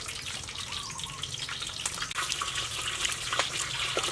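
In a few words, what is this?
washing vegetables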